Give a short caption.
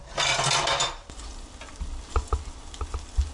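Mung bean pancake batter frying in hot oil in a nonstick pan, crackling in bursts.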